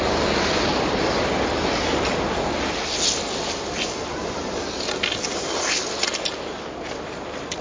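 Steady outdoor noise, with short scrapes and clicks from about three seconds in: cross-country skis and ski poles scraping and knocking on the snow.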